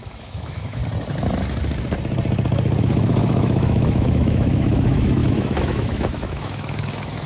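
Custom Harley-Davidson V-twin chopper motorcycle riding up and passing close by. Its engine note grows louder to a peak around the middle, then fades near the end.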